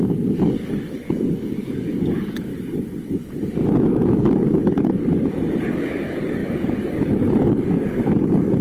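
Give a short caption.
Airbus A319 jet engines rumbling during the landing rollout, mixed with heavy wind buffeting on the microphone. The low rumble is loud and fairly steady throughout.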